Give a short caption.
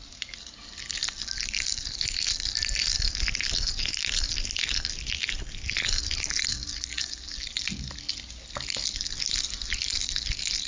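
Close-miked ASMR scratching and rubbing.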